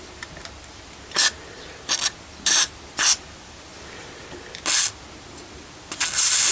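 WD-40 aerosol sprayed through its red extension straw in five short hissing bursts, then one longer burst of about a second near the end, working penetrating oil into a seized alternator.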